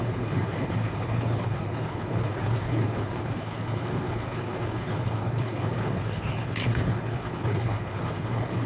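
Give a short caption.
Steady low background rumble, with three short sharp knocks spread through it.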